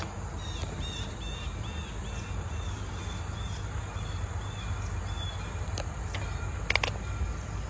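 Outdoor ambience with a steady low rumble. A run of short, high chirps repeats two or three times a second for about five seconds, then fades out, and a few sharp clicks come near the end.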